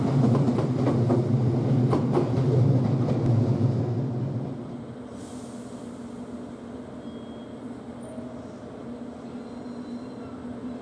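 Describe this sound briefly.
JR Kyushu 787 series limited express electric train running slowly past.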